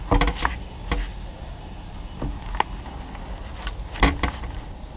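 Handling knocks and scrapes of a helmet-mounted action camera being fitted and adjusted: a few sharp clicks and taps, the loudest a little after four seconds, over a steady low rumble.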